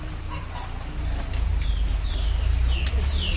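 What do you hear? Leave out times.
Chickens clucking.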